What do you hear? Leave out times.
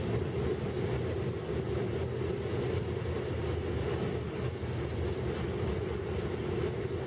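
Freight train of open box wagons rolling past behind a DB Railion electric locomotive: a steady rumble of wheels on rails.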